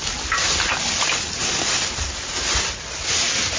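Clear plastic bag crinkling and rustling as raw mutton chunks are squeezed and tipped out of it into a wok of cold water.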